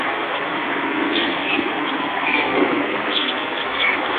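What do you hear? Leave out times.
Small birds chirping, with short high calls and quick whistled glides scattered throughout, over a steady background hiss.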